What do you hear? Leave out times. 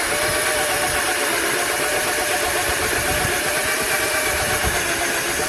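Cordless drill with a step drill bit cutting a 28 mm hole through the plastic boot side trim panel.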